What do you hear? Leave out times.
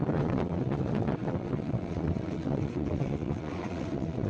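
Passenger train running at speed, heard from aboard the coach: a steady rumble of wheels on the rails with frequent rattles and clacks, and wind buffeting the microphone.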